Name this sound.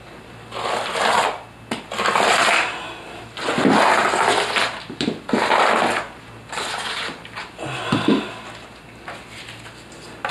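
trowel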